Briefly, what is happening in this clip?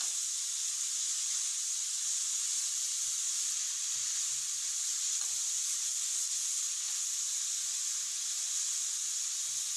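Grated beetroot sizzling steadily as it is sautéed in hot ghee in a nonstick pan.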